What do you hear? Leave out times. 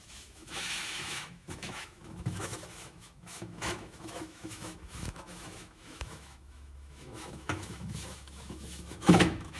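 Corrugated cardboard box being handled and unfolded by hand: irregular rubbing, scraping and creasing of the flaps.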